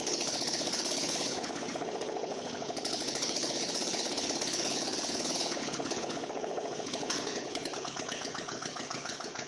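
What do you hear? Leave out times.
Royal Enfield Classic UCE single-cylinder engine running with no silencer fitted, just started after an engine rebuild. It runs steadily.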